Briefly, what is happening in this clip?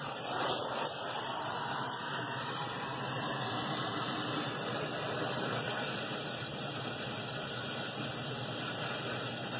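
A steady, loud hiss of gas from brazing a refrigeration filter-drier with a torch while a nitrogen purge flows through the copper lines.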